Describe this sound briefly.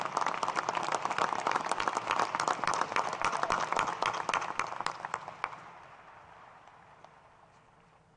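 Large crowd applauding steadily.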